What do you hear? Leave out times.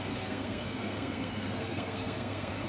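High-pressure gas wok burner running full under a heating wok: a steady rushing noise with a faint hum beneath it.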